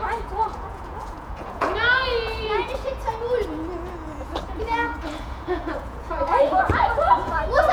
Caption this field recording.
kids playing soccer, (Sony PCM D50)